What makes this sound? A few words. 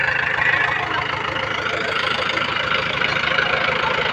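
tractor engine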